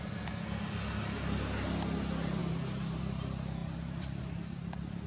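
A motor engine running with a steady low hum, swelling louder around one and a half seconds in and then holding, with a few faint ticks.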